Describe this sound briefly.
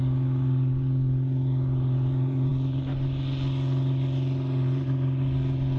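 Fendt Favorit 926's six-cylinder diesel engine running flat out under heavy load as the tractor drags a pulling sled.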